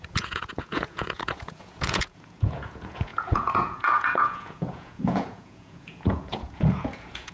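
A string of close, irregular knocks, taps and rustling from a phone being handled and carried with its camera covered.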